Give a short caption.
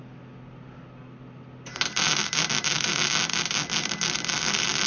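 MIG (wire-feed) welder arc crackling on steel in three bursts.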